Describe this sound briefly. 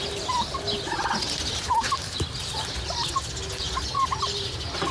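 Domestic turkeys calling in a pen: many short clucks and chirps, scattered irregularly over a low background rustle.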